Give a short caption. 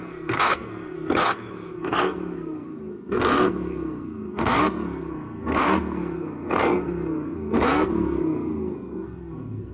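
Supercharged Hellcat Hemi V8 in a Chrysler 300 held at high revs.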